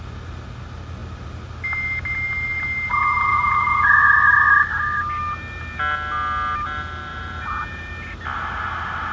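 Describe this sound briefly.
Dial-up modem connecting to a BBS over a phone line. A short low tone comes first.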